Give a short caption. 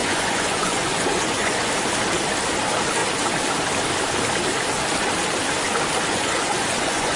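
River water flowing steadily, an even wash of noise without breaks.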